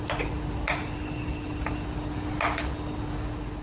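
A spoon tapping and clicking against kitchenware, about five sharp taps over two and a half seconds, the loudest near the end. This is the sound of knocking a scoop of peanut butter off the spoon. A steady low hum runs underneath.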